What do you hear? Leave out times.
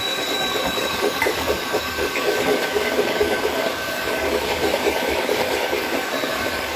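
Electric hand mixer running steadily, its beaters whipping egg yolks in a plastic jug, with a steady motor whine.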